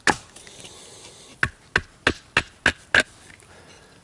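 Hatchet chopping into a wooden stick held upright on a chopping stump. There is one sharp strike just after the start, the loudest, then a run of six quick chops at about three a second near the end.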